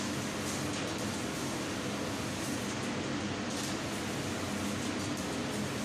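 CNC laser cutting machine at work cutting a pattern into a metal sheet: a steady mechanical hum with hiss, and a few short hissing swells along the way.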